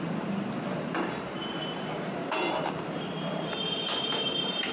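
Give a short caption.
Gas stove burner lit and a steel kadhai set on its pan support: a few sharp clicks and knocks.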